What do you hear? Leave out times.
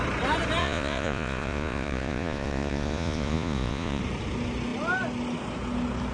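Heavy truck's diesel engine running steadily at low revs, a continuous low rumble.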